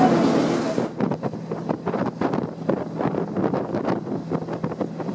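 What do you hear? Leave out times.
Passenger ferry under way: steady engine drone with wind buffeting the microphone.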